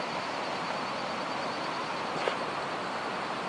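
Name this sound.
ambient noise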